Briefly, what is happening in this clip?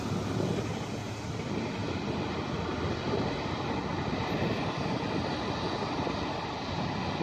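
Jet engines of a British Airways Airbus A380, four Rolls-Royce Trent 900s, at taxi power: a steady rushing noise with a steady whine.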